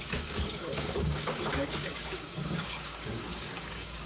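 Water running from a faucet into a utility sink, with splashing as a large long-haired dog is washed and rinsed in it.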